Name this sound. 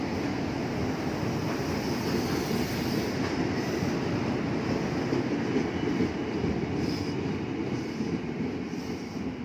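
commuter train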